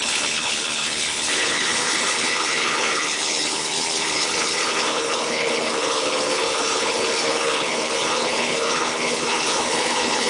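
Pneumatic needle scaler running steadily, its needles hammering on the bandsaw's painted metal base to chip off the old paint; it gets a little louder and brighter just under one and a half seconds in.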